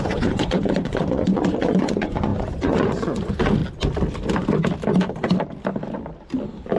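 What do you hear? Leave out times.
Boat-deck noise.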